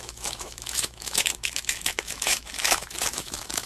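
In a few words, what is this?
foil wrapper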